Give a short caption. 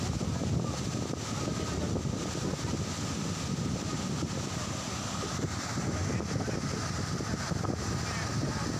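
Floodwater rushing through the open gates of a dam spillway, a loud, steady roar of churning whitewater, with wind on the microphone.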